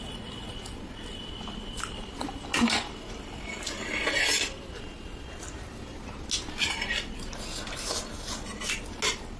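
Metal spoon and fork clinking and scraping on a ceramic plate while cutting into momos, with chewing in between. A sharp clink about two and a half seconds in is the loudest sound, and a few lighter clicks follow.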